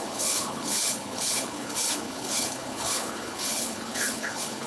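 Gillette Psycho Tech double-edge safety razor with a Derby Extra blade scraping through lathered stubble in short strokes, about two a second, faint.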